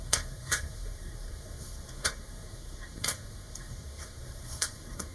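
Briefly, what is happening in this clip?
Hobby knife blade plunging into and cutting thin vacuformed plastic: faint, sharp clicks at irregular intervals, about seven in all.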